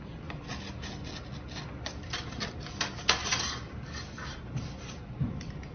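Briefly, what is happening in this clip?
Utility knife blade drawn along a metal ruler, scoring and slicing through white card in a series of short scratchy strokes with a few clicks.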